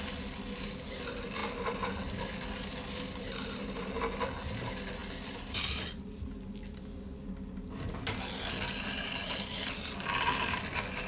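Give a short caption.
Steel plane iron being ground on a turning sandstone grinding wheel at a 30-degree bevel: a steady rasping hiss of steel on stone.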